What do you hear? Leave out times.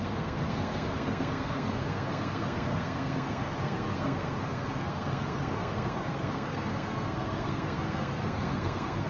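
Steady room tone of a large hall: an even hiss with a low hum and a faint steady tone, unchanging throughout.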